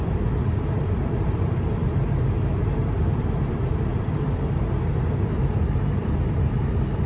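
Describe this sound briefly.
Airbus A220-300 cabin noise in flight: the steady roar of the Pratt & Whitney PW1500G geared turbofans and the airflow over the fuselage, deep and even, heard from an economy window seat.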